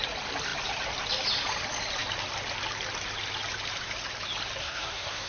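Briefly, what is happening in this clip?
Shallow river water running and trickling over stones in a steady wash.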